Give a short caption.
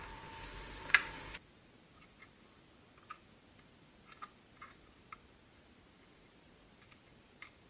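Plastic sporks handled in the hands: scattered light clicks and taps.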